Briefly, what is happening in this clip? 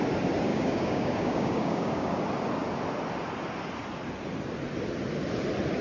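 Ocean surf.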